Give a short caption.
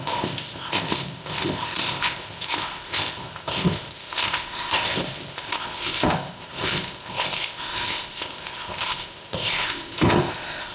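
A black spoon stirring and tossing shredded cabbage and carrot coated in flour-and-egg batter in a stainless steel mixing bowl: wet rustling with irregular knocks and scrapes of the spoon against the metal.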